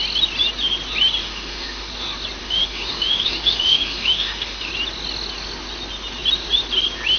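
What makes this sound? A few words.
night chorus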